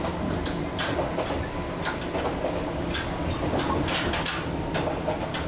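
Abukuma Express electric train running, heard from inside the carriage: a steady rumble of wheels on the track, broken by irregular clicks and knocks, with wind buffeting through an open window.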